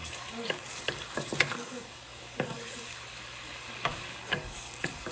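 Food sizzling in a frying pan while a wooden spatula stirs it: a steady frying hiss broken by irregular knocks and scrapes of the spatula against the pan.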